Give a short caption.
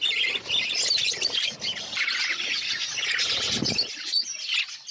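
Flock of budgerigars chattering, many high chirps and squawks overlapping almost without a break, swelling and dipping in loudness.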